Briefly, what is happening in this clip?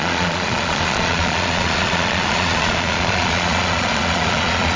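New Holland CX combine harvester with an eight-row Geringhoff corn header harvesting standing maize: the engine and threshing machinery run under load in a loud, steady drone.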